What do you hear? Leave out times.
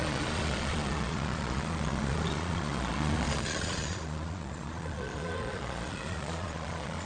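Traffic passing on a busy main road.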